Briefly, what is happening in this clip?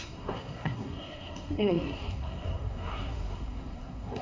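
Eating sounds of seafood gumbo: chewing.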